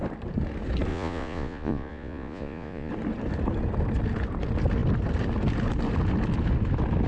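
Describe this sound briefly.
Electric enduro mountain bike (Lapierre GLP2) riding rocky singletrack: tyres running over stones with frequent clicks and rattles from the bike.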